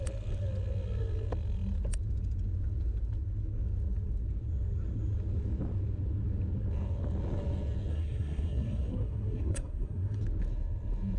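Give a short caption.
Wind buffeting the microphone of a camera riding on a moving bicycle: a steady low rumble, with the hiss of tyres rolling on asphalt.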